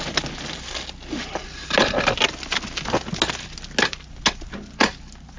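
Hand tools chipping at quartz-bearing rock and clay: scraping and crumbling dirt, then four sharp strikes about half a second apart in the last two seconds.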